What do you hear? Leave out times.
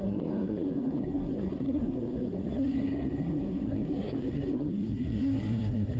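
BMW S 1000 RR's inline-four engine running hard on track, heard close up from a camera mounted on the bike.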